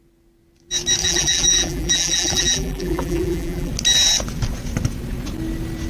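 Cordless drill with a cutter bit boring into a cork, its motor whining in three short bursts on the trigger, starting about half a second in.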